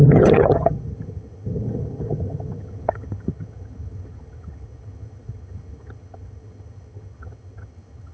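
Air bubbles gurgling underwater close to the microphone: a loud burst lasting about a second, then a fainter gurgle about one and a half seconds in.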